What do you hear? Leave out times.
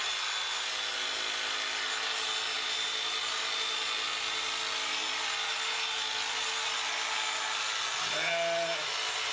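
Corded electric sheep-shearing clippers running steadily as they cut through a sheep's fleece.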